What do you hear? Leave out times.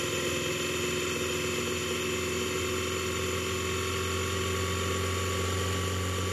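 Motorcycle engine running under way.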